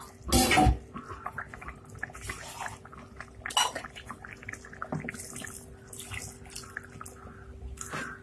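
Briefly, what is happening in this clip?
A long-handled metal ladle stirring chicken curry in a pot, the liquid sloshing, with a few knocks of the ladle against the pot.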